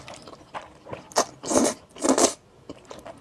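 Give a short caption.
Close-miked slurping and chewing of spicy Buldak fire noodles.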